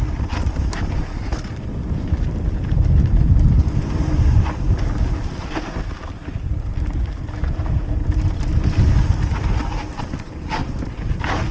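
Wind buffeting a mountain bike rider's camera microphone over the rumble of tyres rolling down a dirt trail, with scattered clicks and rattles from the 2015 Giant Trance as it runs over bumps.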